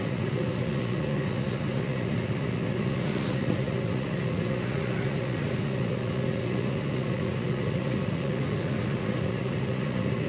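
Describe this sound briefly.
A steady low hum with a light hiss, unchanging in pitch and level.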